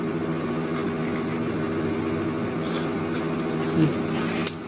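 A steady buzzing hum of several even pitches, like a small electric motor or fan, with faint crunching as fried grasshoppers are chewed and a sharp click just before the end.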